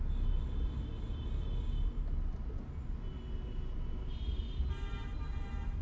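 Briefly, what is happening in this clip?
City traffic heard from inside a moving car: a steady low road rumble, with vehicle horns tooting several times.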